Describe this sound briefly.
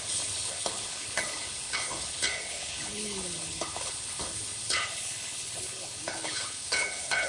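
Metal spatula scraping and clanking against a steel wok as bamboo shoots in soy sauce stir-fry over a steady sizzle. Each strike makes the wok ring briefly. The strikes come irregularly.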